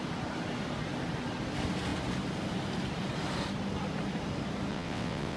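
Conveyor-fed wood sanding machine running steadily with a low hum as a curved wooden table leg is fed into its sanding rollers. A louder hiss rises for about two seconds in the middle.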